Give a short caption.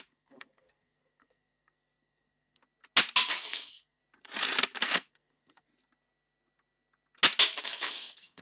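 Lego brick model rifle being fired: a sharp plastic snap with a short rattle.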